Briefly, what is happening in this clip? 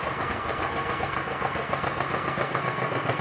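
A 2000 Honda Shadow Sabre's V-twin engine idling steadily through its chrome exhaust, with an even pulse of firing strokes and no revving.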